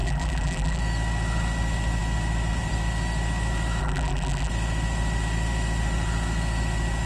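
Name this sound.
tractor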